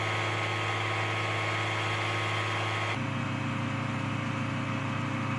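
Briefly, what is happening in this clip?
Turbine engine and ramp machinery noise around a ski-equipped C-130 transport.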